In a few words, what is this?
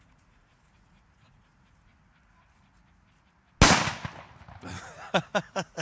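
firecracker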